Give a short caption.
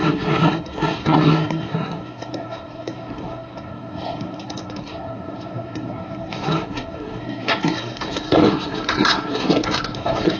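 Thin aluminium drink cans handled on a tabletop: scattered small clicks, taps and crinkles of the can metal.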